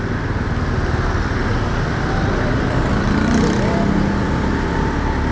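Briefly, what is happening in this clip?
Street traffic.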